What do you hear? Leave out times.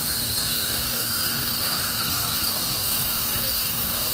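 Small quadcopter drone in flight, its rotors whining with a pitch that slowly falls, rises and falls again as it manoeuvres and climbs, over a constant low hum.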